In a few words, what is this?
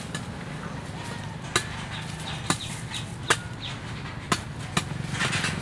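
footsteps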